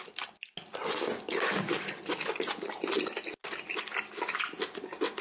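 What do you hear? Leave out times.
A person eating jjamppong noodle soup close to the microphone: wet chewing and crunching of noodles and crisp bean sprouts, with about five louder bursts spread through.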